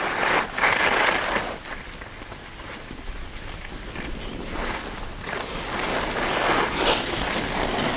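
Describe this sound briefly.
Skis carving and scraping over packed snow through a series of turns, the hiss swelling and fading with each turn, with wind on the microphone.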